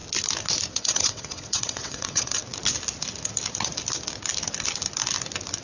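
Crackling of a nodya log fire burning along a spruce log: sharp, irregular pops and snaps several times a second, with a louder pop near the start and another about four seconds in.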